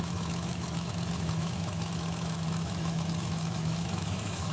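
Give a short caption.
Monster truck engine idling steadily, with a deep, even rumble that holds without revving.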